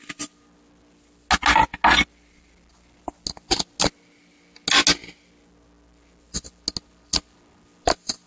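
Scattered light clicks, taps and scrapes as a vinyl record is laid on a Kenwood KD-500 turntable's platter and the turntable is started, the loudest knock about five seconds in. A faint steady hum runs underneath.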